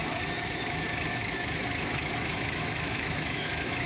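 Diesel engine of an ACE 12XW pick-and-carry crane running steadily while the crane holds a steel chimney section up on its hook.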